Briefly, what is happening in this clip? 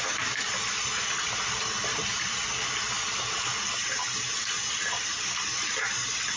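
Bathroom tap running steadily into a sink while someone washes her face, with a few small splashes.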